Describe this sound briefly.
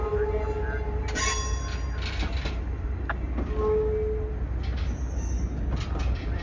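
Caltrain Nippon Sharyo bilevel gallery passenger cars rolling past: a steady low rumble of wheels on rail, with a few sharp clicks. A high, steady wheel squeal comes and goes.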